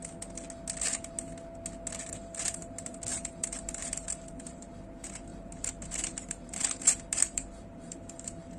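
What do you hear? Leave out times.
Stickerless plastic 3x3 Rubik's cube being turned by hand: quick runs of clicking layer turns with short pauses between them.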